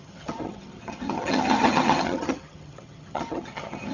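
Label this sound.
sewing machine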